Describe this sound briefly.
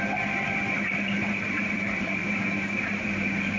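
Steady low hum of reef aquarium pumps and sump equipment.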